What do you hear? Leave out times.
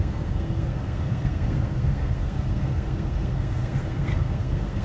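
Amtrak California Zephyr passenger car running along the rails, heard from inside the car: a steady low rumble with a few brief knocks scattered through it.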